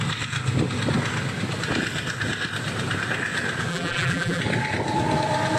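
Express passenger train running at speed, heard from an open coach door: wheels clattering over the rails under a steady rush of wind and running noise. About five seconds in, a steady horn tone begins and holds.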